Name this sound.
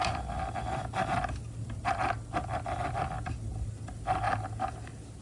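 sewing machine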